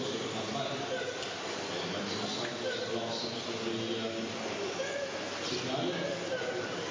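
Electric radio-controlled touring cars with 13.5-turn brushless motors racing round a carpet track: the motors' whine comes and goes in short high notes as cars pass, over a steady wash of tyre and hall noise, with indistinct voices in the echoing hall.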